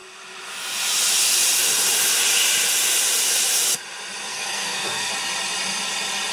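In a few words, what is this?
steam locomotive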